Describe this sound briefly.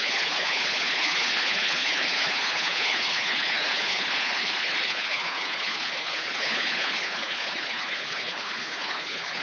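Rain pouring down onto trees and plants, a steady hiss.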